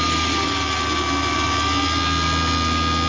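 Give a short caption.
Grain pulverizer mill running at a steady speed: a constant motor hum with several held tones and a high whine above it.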